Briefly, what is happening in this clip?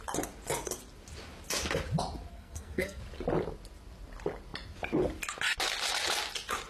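Loud eating and drinking sounds from a person gulping, chewing and burping several times.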